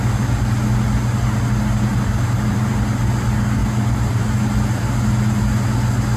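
Steady low machine hum, with a slightly higher tone that cuts in and out every second or so.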